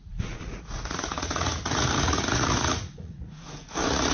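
Fox-body Mustang front tyres scrubbing on a garage floor as the steering wheel is turned, a rapid scuffing chatter in two sweeps with a pause of about a second between. There is no mechanical clicking from the Flaming River manual steering rack: a washer shimming its spring has stopped it skipping a tooth.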